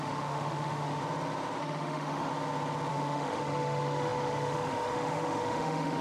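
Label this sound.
diesel locomotive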